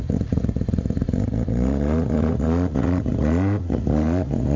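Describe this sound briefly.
A vehicle engine running loudly.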